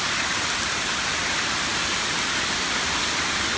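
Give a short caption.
Hurricane rain and wind, a steady rushing noise.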